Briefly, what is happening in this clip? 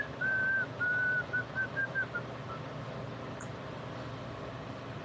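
A person whistling a short tune of about a dozen quick notes, rising and falling, over a steady low mechanical hum.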